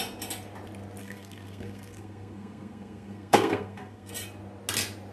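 A steel spoon clinking and knocking against a ceramic bowl while mixing powder with milk: a few light clicks, then two sharp knocks about a second and a half apart in the second half, the first the loudest, over a low steady hum.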